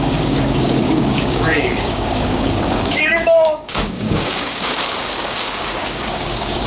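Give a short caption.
A person cannonballing into a swimming pool off a diving board.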